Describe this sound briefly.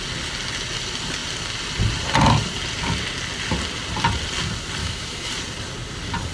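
Diced potatoes and vegetables sizzling in a frying pan with a little water added to steam them.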